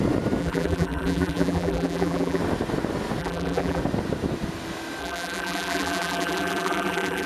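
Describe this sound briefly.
12-volt car radiator fan in a DC-powered evaporative swamp cooler running, with a steady rush of air.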